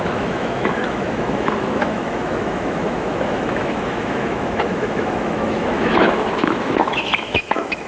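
Tennis ball struck by rackets in a serve-and-volley point: a sharp serve impact about six seconds in, then several quick racket hits and ball bounces within about a second and a half. Steady stadium crowd murmur underneath, with crowd applause rising near the end as the point finishes.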